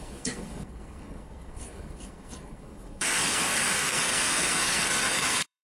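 A sharp click, a few faint ticks, then a steady spraying hiss for about two and a half seconds that cuts off suddenly.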